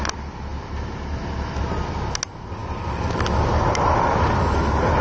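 Fire engine's diesel engine running with a steady low rumble that grows a little louder in the second half, with a few sharp clicks about a quarter second in, near halfway and about four seconds in.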